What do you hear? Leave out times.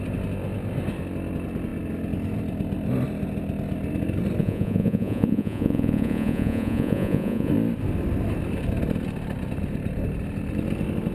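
Dirt bike engine running at low speed, its revs rising and falling over and over as the bike picks its way over rock, with occasional knocks from the rough ground.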